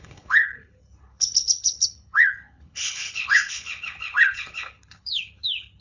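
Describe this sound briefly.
White-rumped shama (murai batu) singing long, rich phrases of fast warbles, trills and gliding whistles, with a few short pauses.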